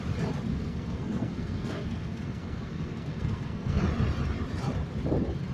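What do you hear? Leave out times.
Ride noise aboard a moving Calcutta Tramways electric tram: a steady low rumble with scattered knocks and clatter, the sound of the tram running on its rails.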